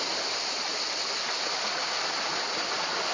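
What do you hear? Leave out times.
Sea water washing in over rocks: a steady rushing wash.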